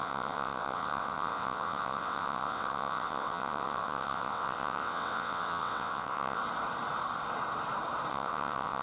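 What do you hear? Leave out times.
Gas blowtorch flame burning with a steady hiss while it heats a bolt in a metal engine bracket.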